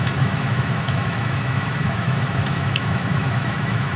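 A steady low hum of room noise, with a few faint light clicks from fingers working the metal brake noodle and cable at a V-brake.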